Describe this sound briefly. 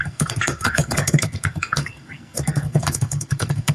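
Typing on a laptop keyboard.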